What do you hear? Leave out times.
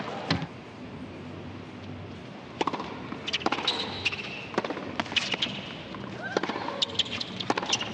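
Tennis rallies on a hard court: racquet strikes on the ball and ball bounces, coming irregularly one after another.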